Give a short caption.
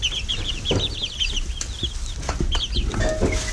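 A brood of five-week-old chicks peeping constantly, many short high cheeps overlapping, with scattered knocks and rustling among them.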